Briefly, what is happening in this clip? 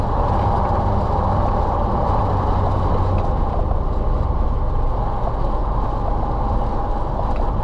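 Ural logging truck's YaMZ-238 V8 diesel running steadily while the truck drives, with the mechanical whine and clatter of its gearbox and drivetrain.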